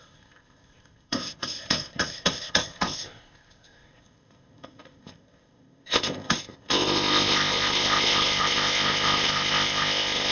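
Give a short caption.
Impact wrench hammering on the nut of a front anti-roll bar drop link: scattered clicks and a quick run of clacks first.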